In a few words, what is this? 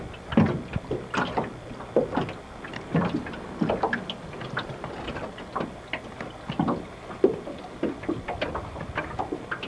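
water on hull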